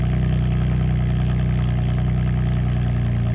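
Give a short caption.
BMW M4 F82's twin-turbo S55 inline-six, exhaust with a VRSF single mid pipe, cold starting.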